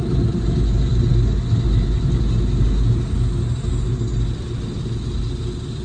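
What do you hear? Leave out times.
Miniature live steam locomotive and its coaches running past close by.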